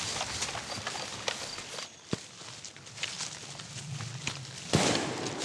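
Footsteps of two people running through long grass, rustling and thudding, fading over the first two seconds; a single sharp click a little past two seconds in, and louder rustling from about five seconds in.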